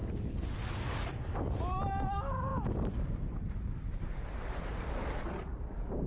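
Wind rushing over a moving camera's microphone, mixed with snowboards sliding and scraping on groomed snow. A voice gives two short shouts, about one and a half seconds in and again near the end.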